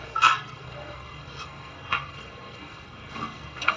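Cut tile pieces clacking and clicking against each other and the concrete floor as they are set down and slid into place: one sharp clack about half a second in, then a few lighter clicks. A steady low hum runs underneath.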